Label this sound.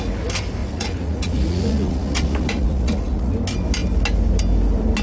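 spatula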